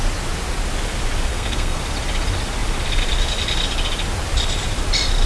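Belted kingfisher giving its dry, rapid rattling call in short runs during the second half, over a steady outdoor hiss and low rumble.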